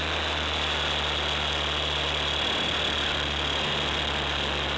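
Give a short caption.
Small V912 RC helicopter in flight, heard from a camera mounted on its own frame: a loud, steady whir of the main rotor and motor with a thin high whine on top.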